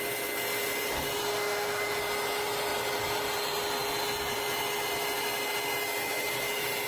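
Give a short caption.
Handheld electric heat gun switched on and running steadily, its fan blowing with a steady whine, while heating vinyl wrap so it stretches over tight corners. A few faint knocks come from handling.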